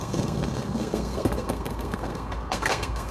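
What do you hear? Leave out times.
Skateboard wheels rolling on concrete.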